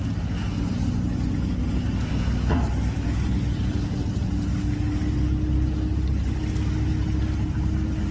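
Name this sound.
outboard motor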